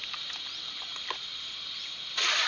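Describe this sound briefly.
Beaten egg hitting hot oil in a pan on a portable gas camping stove.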